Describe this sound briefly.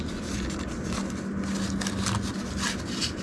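Paper dollar bills handled by hand: soft, irregular rustles and crinkles as the notes are counted and slid into a paper cash envelope, over a steady low hum.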